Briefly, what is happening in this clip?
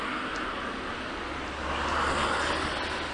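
A car passing on the road alongside.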